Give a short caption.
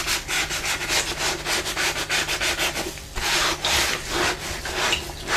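Sponge scrubbing the inside of a colander.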